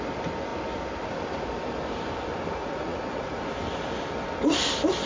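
Sleeping Great Dane dreaming, giving three short, soft woofs in its sleep close together about three-quarters of the way in; before that only a low steady background.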